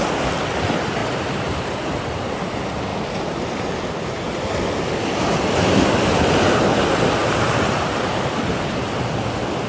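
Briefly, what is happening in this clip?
Sea surf breaking and washing over shoreline rocks, with wind buffeting the microphone.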